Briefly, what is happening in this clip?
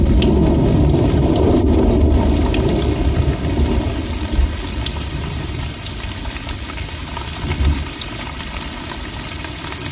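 Thunderstorm: two loud rolls of thunder.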